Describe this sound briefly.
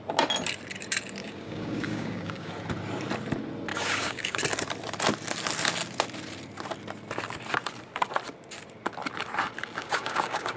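A 2012 Bowman Chrome trading-card box being opened and emptied by hand: cardboard and wrapping scraping and rustling, with foil card packs crinkling and clicking as they are handled, in quick irregular bursts.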